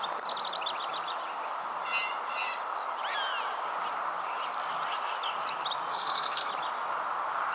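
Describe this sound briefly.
Groups of short, high chirping calls and whistles from animals, several in quick series.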